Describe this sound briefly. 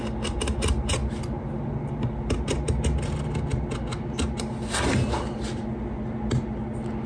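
A pointed metal hand tool scratching and clicking against the wooden edge of a fiddle plate as it is worked along the outline, in short strokes at uneven intervals. A steady low hum continues underneath.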